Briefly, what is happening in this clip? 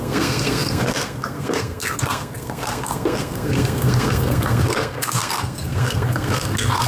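Close-up biting and chewing of a candy apple.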